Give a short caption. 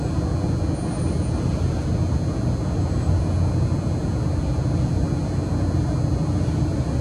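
Steady low rumbling background noise that never changes, with no distinct events.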